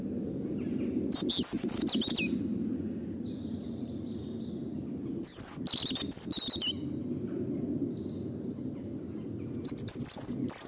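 European robin singing: high, warbling phrases separated by pauses of a few seconds, over a steady low background rumble.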